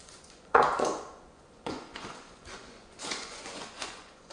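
Handling noise from vacuum-sealed packs of frozen meat being taken from a delivery box and set down on a countertop. There is a sharp knock about a second in, then softer knocks and plastic rustling.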